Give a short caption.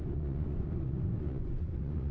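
Loud, steady low rumble of jet engines and rushing air inside the cabin of a Boeing 787-10 during its landing at night.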